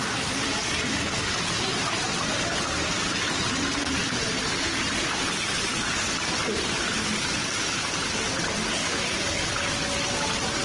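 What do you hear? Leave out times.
Hot oil sizzling steadily with a dense fine crackle, as in frying.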